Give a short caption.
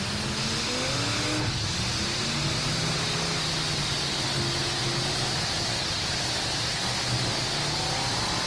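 Eight-cylinder demolition derby car engines revving hard, their pitch repeatedly rising and falling over a loud, dense mass of engine noise.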